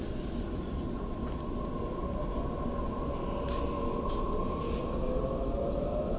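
Waratah A set electric train pulling away from a station: rumble and running noise, with the traction motor whine rising steadily in pitch from about halfway through as the train accelerates.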